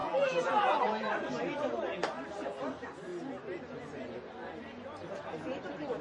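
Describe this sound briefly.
Several people talking and calling out at once.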